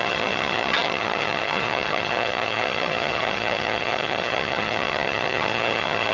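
Metal lathe running steadily with a constant gear whine over its drive noise, set up for single-point thread cutting. One sharp click about half a second in.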